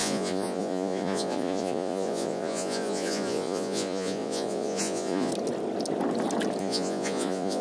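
Water lapping faintly against the hull of a small wooden outrigger fishing boat drifting at sea, with scattered small ticks and splashes and a short knock right at the start.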